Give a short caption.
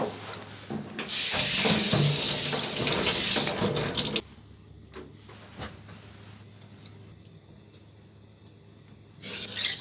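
Water spraying from a hose nozzle into a plastic sink basin in several hissing bursts, rinsing whetstone slurry, over a steady low hum.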